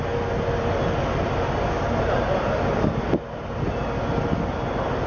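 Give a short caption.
Steady low rumble and hum of a large container ship under way as it passes close to the shore, mixed with wind on the microphone.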